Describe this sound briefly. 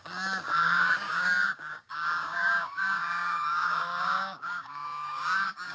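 A flock of domestic white geese honking over and over, many short calls overlapping one another.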